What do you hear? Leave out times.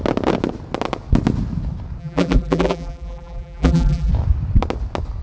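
Japanese starmine fireworks barrage.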